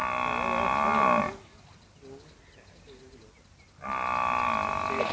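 Cattle lowing: two long moos, each about a second and a half, the second coming about three and a half seconds in.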